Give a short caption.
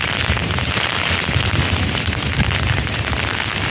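Wind buffeting the microphone in gusts, with dry reed stalks and leaves rustling and crackling close by.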